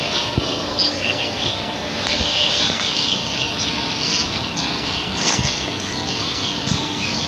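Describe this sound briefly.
Birds chirping now and then, with plastic and paper rustling as garbage is handled and dropped into a plastic basket.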